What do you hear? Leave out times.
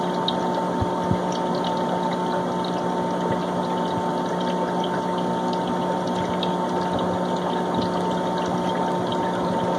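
Aquarium filter running: a steady water trickle and pump hum with a constant faint whine.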